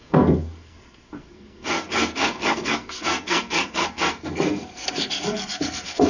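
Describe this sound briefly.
Hand wet-sanding of primed metal coffee grinder parts: quick, rhythmic back-and-forth rubbing strokes in several stretches.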